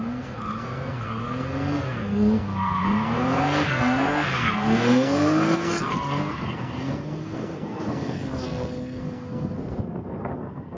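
Drift car's engine revving up and down again and again as the driver works the throttle through a slide, with the tyres screeching as they spin.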